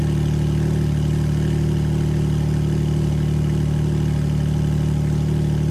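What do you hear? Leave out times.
Porsche 992 Turbo S twin-turbo flat-six cold-starting through an Akrapovic titanium exhaust with link pipes.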